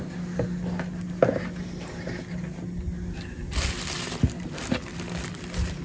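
Tissue paper and a cardboard box rustling and crinkling as hands rummage through a gift box, with scattered light knocks. A steady low hum runs underneath.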